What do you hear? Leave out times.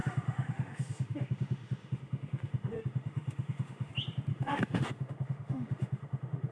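A flock of sheep and goats bleating now and then.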